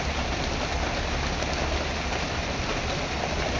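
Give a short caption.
Heavy rain falling steadily onto a wet road and the surrounding vegetation.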